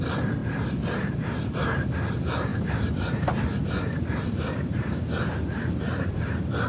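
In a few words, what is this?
breathing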